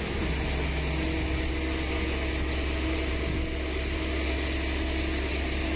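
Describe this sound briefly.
Hydraulic crawler excavator's diesel engine running steadily under load as it swings and dumps soil.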